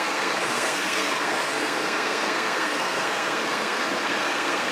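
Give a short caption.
A bee vacuum running steadily, a constant rushing motor noise with a faint hum.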